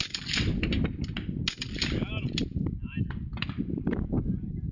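Two shotgun shots about a second and a half apart, each trailing off in a short echo, over a steady low rumble of wind on the microphone.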